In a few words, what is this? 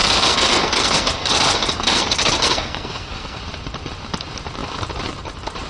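firework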